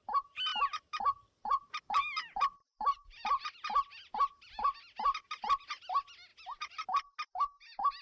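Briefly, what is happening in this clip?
Bird-lure recording of marsh rails calling together, white-breasted waterhen among them.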